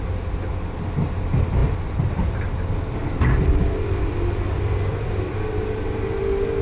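JR West 201-series electric commuter train running, heard inside the car: a steady low rumble, one thump about halfway through, and after it a steady whine from the chopper-controlled traction motors that grows stronger toward the end.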